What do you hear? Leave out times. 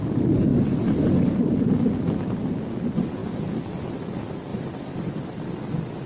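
Steady heavy rain.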